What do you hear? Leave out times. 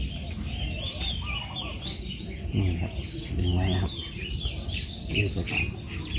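Small birds chirping continuously, many quick high chirps overlapping, with a few lower calls now and then.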